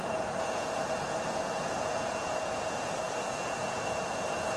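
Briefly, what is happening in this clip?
Boeing 767 airliner's twin jet engines running at taxi power: a steady whine over rushing noise.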